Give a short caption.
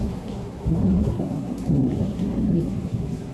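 Steady rain falling with thunder rumbling.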